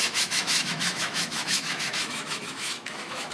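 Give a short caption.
Hand-sanding along a peeled wooden walking stick.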